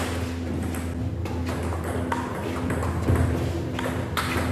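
Table tennis rally: the ball clicking sharply off the bats and bouncing on the table, about one crack a second, over a low steady hum.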